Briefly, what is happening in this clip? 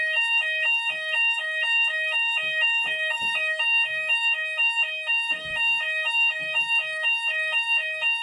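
Hochiki ESP addressable fire alarm sounders sounding a continuous, evenly repeating multi-tone alarm, set off by a smoke detector given test smoke spray.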